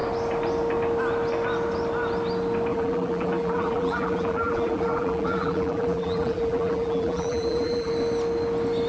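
An outdoor warning siren holding one steady tone, which starts to wind down in pitch near the end. Small birds chirp and twitter over it.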